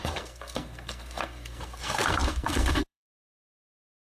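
Vacuum-sealed beef packages being handled and set into a chest freezer: plastic crinkling and packages knocking against each other, loudest about two seconds in. The sound cuts off abruptly after about three seconds.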